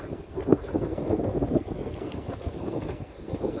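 Wind buffeting the camera's microphone: an uneven low rumble that flutters in strength.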